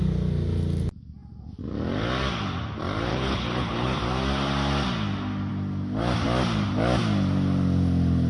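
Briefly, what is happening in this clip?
2022 Can-Am Outlander 850 XMR ATV's V-twin engine, fitted with upgraded CVTech clutching, revving up and falling back several times as the rider accelerates hard and lets off, the pitch climbing high on each pull.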